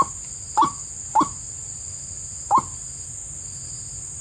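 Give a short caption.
White-breasted waterhen calling.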